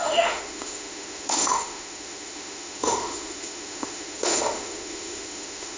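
Tennis ball struck with rackets during a rally: two sharp hits about three seconds apart, with a softer knock between them.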